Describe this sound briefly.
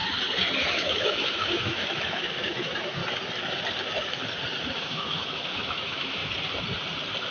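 Steady rush of water gushing from a tube-well pump's outlet pipe and splashing into a brick tank, with a low engine-like rumble underneath.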